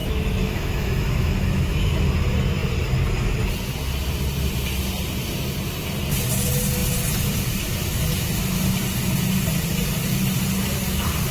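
Steady background noise, a low hum with a hiss over it, that shifts in level at each cut and stops dead into silence near the end.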